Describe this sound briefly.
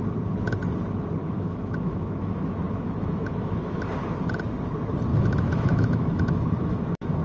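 Steady engine and tyre rumble heard inside a moving car, with oncoming vehicles swishing past several times.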